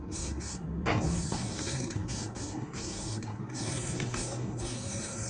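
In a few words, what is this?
spray paint can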